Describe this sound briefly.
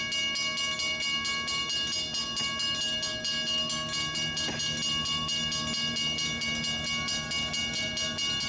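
WCH mechanical railroad crossing bells ringing steadily.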